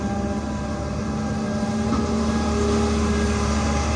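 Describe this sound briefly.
Hitachi UH07 long-reach excavator's diesel engine running steadily.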